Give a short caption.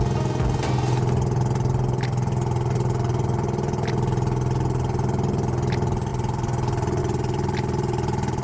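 Motorized outrigger boat's engine running steadily at cruising speed, with the boat under way.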